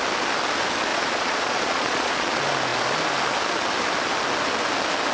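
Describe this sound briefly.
Heavy rain falling, a steady dense rush with no break.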